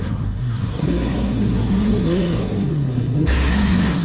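Off-road vehicle engines, an ATV and a side-by-side, revving hard under load, the pitch climbing and falling. The sound switches abruptly to a different engine about a second in and again about three and a half seconds in.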